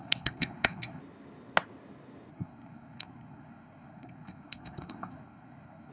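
Computer keyboard keystrokes and mouse clicks: a quick run of four clicks in the first second, a few scattered ones after, and a quick cluster near the end.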